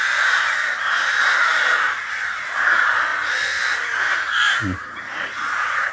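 A flock of crows cawing all at once: a cacophony of many overlapping calls with no break.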